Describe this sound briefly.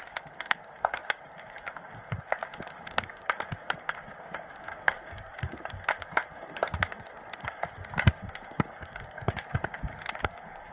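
Underwater sound picked up by a submerged camera.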